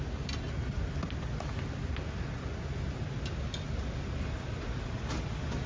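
Scattered light clicks and knocks of watermelon wedges being set down and shifted on a metal display tray, with one sharper knock about a second in, over a steady low background hum.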